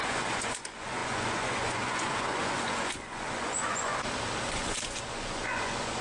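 Steady background hiss with a few sharp clicks and a couple of faint, brief high chirps from black-capped chickadees.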